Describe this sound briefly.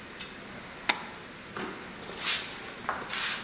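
Utility knife blade cutting and prying at the crumbling old sole and insole of a leather boot, stuck together with hardened, crispy glue: a series of short scraping, crackling strokes.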